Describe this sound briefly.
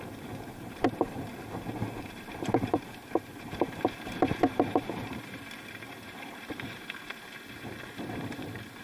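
Bicycle on a descent, a steady rush of wind and tyre noise broken by several spells of sharp rattling clicks as the bike jolts over bumps.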